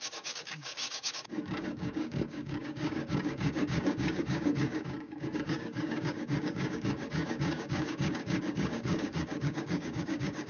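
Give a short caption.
Hand saw cutting wooden pegs flush with a wooden box side, in quick rhythmic strokes with short pauses.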